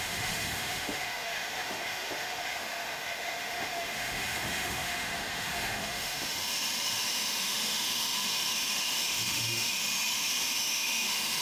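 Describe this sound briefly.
Steam tank locomotive hissing steam as it moves off and runs away along the track.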